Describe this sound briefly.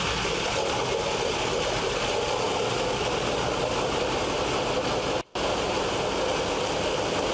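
Pratt & Whitney R-4360 Wasp Major, a 28-cylinder four-row radial aircraft piston engine, running steadily with its propeller turning.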